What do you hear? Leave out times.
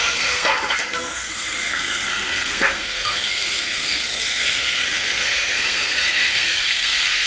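Metalworking on a truck's steel chassis frame during frame reinforcement.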